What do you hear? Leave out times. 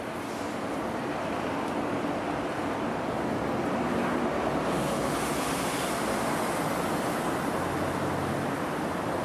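City street traffic: steady road noise of passing cars and buses.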